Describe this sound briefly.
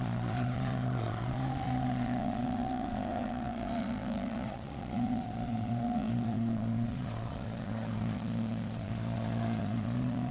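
Off-road 4x4 engine running under load while driving on desert sand.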